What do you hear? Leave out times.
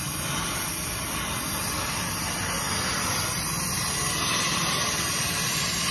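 Gas welding torch hissing steadily while the motorcycle's side stand is welded.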